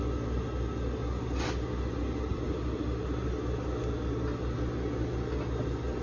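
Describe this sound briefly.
Steady low hum.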